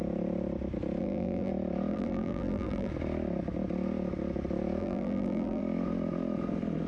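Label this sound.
dirt bike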